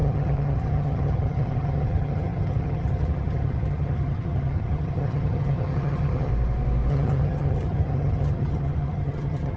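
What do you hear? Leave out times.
Scania Citywide Interurban bus's diesel engine and drivetrain heard from inside the bus as it pulls away and gathers speed.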